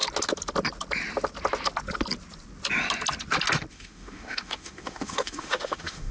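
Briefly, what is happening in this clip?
Irregular clicks, taps and scrapes of a small screwdriver and the hard plastic case of a RadioMaster TX16S radio transmitter being handled as its back panel is screwed shut.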